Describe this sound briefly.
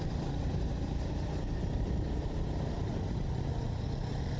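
Honda Super Cub's small four-stroke single-cylinder engine running steadily on the move, a dense low rumble whose note shifts a little now and then.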